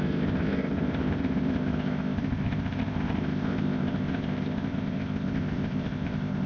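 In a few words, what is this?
motorcycle engine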